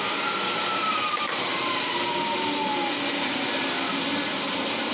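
Toothbrush bristles scrubbing small metal clamp parts in a gloved hand, with two quick clicks of the parts knocking together about one and a half seconds in. A faint tone glides slowly downward behind it over the first few seconds.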